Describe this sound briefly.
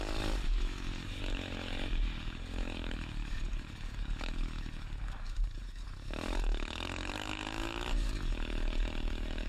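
Dirt bike engine being ridden hard, its pitch climbing and dropping again and again as the throttle is opened and closed through the gears, over a steady low rumble.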